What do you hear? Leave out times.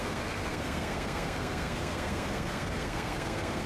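Recorded waterfall sound.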